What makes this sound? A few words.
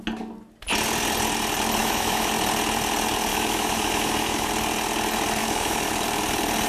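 impact wrench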